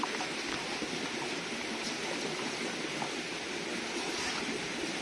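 Steady outdoor background hiss, with a few faint short clicks about half a second in.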